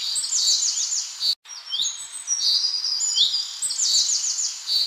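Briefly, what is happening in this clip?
A chorus of songbirds singing together, a dense and continuous run of high chirps and rapid trills.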